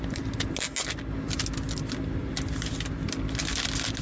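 Clear plastic wrap being peeled off a new iPhone box, crinkling and crackling in quick, irregular rustles, loudest about a second in and again near the end.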